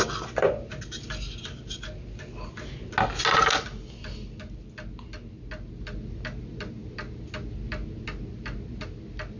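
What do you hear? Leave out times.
Seth Thomas Adamantine mantel clock's movement ticking steadily, its replacement movement running.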